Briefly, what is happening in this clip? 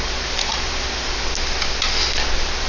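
A few scattered computer mouse clicks, irregularly spaced, over a faint steady hum.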